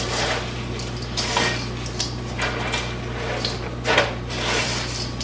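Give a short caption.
A hand working marinated chicken pieces through crushed crackers in a stainless steel bowl: irregular crackly rustling and crunching of crumbs, with short scrapes and knocks. A steady low hum runs underneath.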